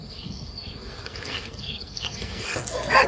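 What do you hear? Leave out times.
Young kittens mewing faintly and now and then from inside a plastic pet carrier, over a steady outdoor background hiss.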